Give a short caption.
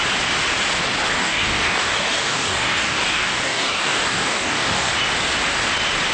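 Handheld angle grinder with an abrasive disc grinding the blade of a four-blade Yamaha 15 outboard propeller, reshaping the blade profile.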